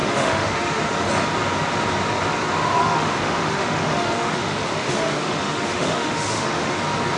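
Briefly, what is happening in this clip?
Light rail train heard from inside the passenger car, rolling slowly into a station: a steady rumble and hiss with a faint steady high whine.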